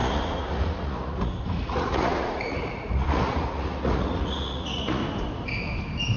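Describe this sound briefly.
Squash rally on an indoor court.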